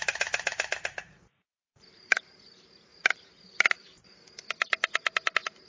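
White stork bill-clattering, the beak snapped open and shut rapidly. A fast, even rattle of clacks stops about one and a half seconds in. After a short pause come a few single clacks, then another short fast rattle near the end.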